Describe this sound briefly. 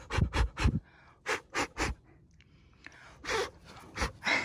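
Central Asian Shepherd puppies barking and yipping in short bursts.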